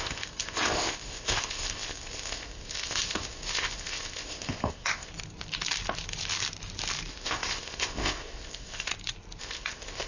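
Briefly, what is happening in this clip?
Hands squeezing and crumbling glitter-coated dyed gym chalk into powder: a steady run of soft crunches and crackles, with sharper snaps here and there as harder pieces break.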